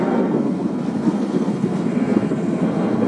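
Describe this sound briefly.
Motorcycle riding along a road: a steady rush of wind and engine noise that swells and eases.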